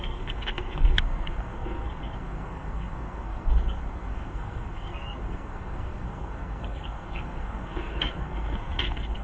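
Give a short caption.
Feral pigeon pecking seed off a wooden bird table: an irregular patter of quick sharp taps.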